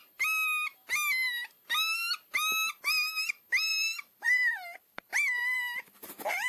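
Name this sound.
puppy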